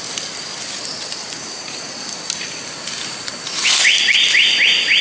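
A bird calls about three and a half seconds in: a quick run of about six rising whistled notes, some four a second, over a steady high-pitched insect drone.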